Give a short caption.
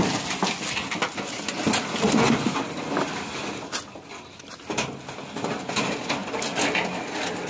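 Dogs scuffling about while hunting rats.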